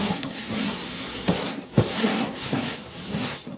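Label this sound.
paper cups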